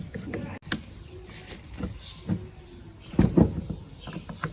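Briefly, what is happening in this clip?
Irregular metal clinks, taps and scrapes as a screwdriver works at an electric planer's metal motor housing and handle during disassembly, with a few louder knocks.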